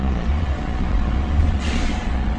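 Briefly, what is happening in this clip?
Cabin noise inside a Wright StreetLite single-deck bus on the move: a steady low engine and road rumble with a faint whine.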